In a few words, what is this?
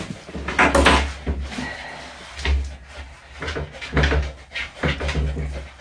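dog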